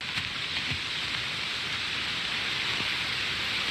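Steady rush of a waterfall and stream, an even hiss of running water that cuts in suddenly just after the start.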